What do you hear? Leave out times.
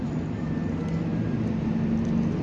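Road traffic.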